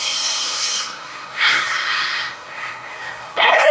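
A toddler's voice: two short breathy, hissing sounds in the first half, then near the end a louder, short high-pitched vocal squeal.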